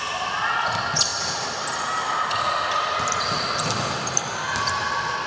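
Basketball game play: a ball bouncing on the court a few separate times, with many short, high sneaker squeaks over a steady background of hall noise.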